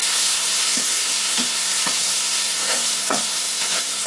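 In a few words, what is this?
frying pan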